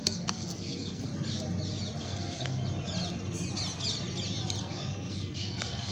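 Birds calling in the background, a dense run of short, quick chirps throughout, with a few faint clicks.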